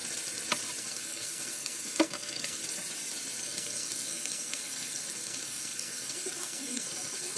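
Tap water running steadily into a metal bowl in a stainless steel sink. Two sharp clicks cut through it, the louder one about two seconds in.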